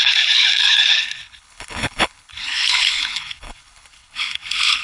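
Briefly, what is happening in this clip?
Water rushing and churning against the housing of an underwater camera being hauled up toward the surface, coming in three surges with near-quiet gaps between them.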